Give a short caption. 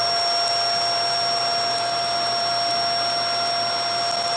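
Shark upright vacuum cleaner running with a steady high motor whine.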